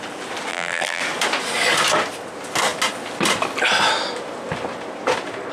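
A man breathing hard in short bursts, in pain from a just-hurt knee, with a few sharp knocks of wooden framing and a stepladder as he climbs down from a loft.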